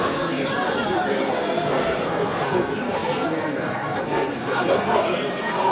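Many voices talking over one another in a steady, overlapping chatter, too tangled for single words to be made out.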